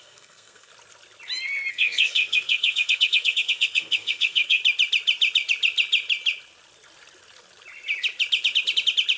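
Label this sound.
songbird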